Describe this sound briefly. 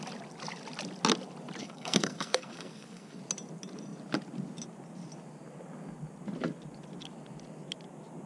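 Irregular knocks, taps and rattles of a small speckled trout being landed in a plastic fishing kayak: the landing net and gear bumping the hull as the fish is netted.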